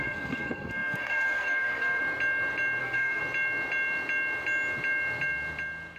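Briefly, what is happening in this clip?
Railroad grade-crossing bell ringing in a fast, even pulse over the low rumble of a freight train on the tracks.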